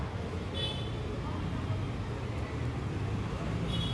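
Steady low rumble of street traffic, cars and scooters passing on the road.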